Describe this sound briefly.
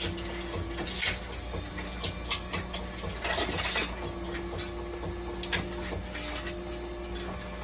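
Clicks and knocks of hands working parts inside an opened dialysis machine's hydraulics, over a steady low hum from the machine.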